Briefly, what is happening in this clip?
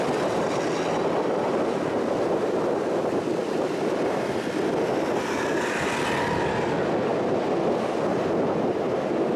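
Twin turboprop engines of a de Havilland Canada DHC-6 Twin Otter running on approach and landing, with a high whine that glides down in pitch as the aircraft passes. Heavy wind buffeting on the microphone runs throughout.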